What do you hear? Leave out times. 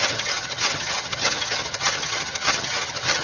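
Motor-driven carriage of a Brother knitting machine running across the needle bed, knitting rows.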